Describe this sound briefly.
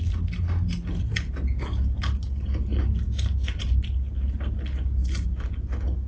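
Close-miked chewing and biting of crispy fried fish, with many small irregular crunches and crackles, over a steady low hum.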